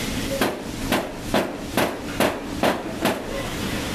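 A metal loaf pan full of raw loaf mixture knocked down repeatedly on a towel-covered steel worktable: seven dull knocks at an even pace of about two a second, over a steady background hiss.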